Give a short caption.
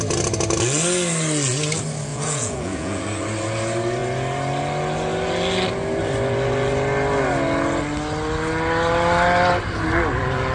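Race car engines revving and accelerating hard. The pitch climbs, falls back and climbs again over and over, and the sound changes abruptly several times.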